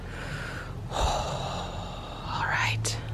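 A person's breathy gasps in the cold, three in a row, the middle one the loudest, over a steady low hum.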